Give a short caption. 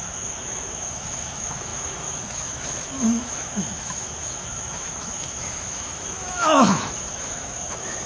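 Crickets trilling in a steady high band throughout, with a few short grunts from men grappling on the ground.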